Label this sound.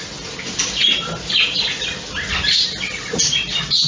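bird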